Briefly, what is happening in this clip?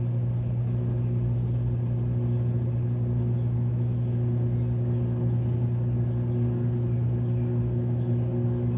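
Brastemp Vantage top-load washing machine spinning a load of jeans, with the basket and agitator locked together for the spin: a steady motor hum made of several held low tones.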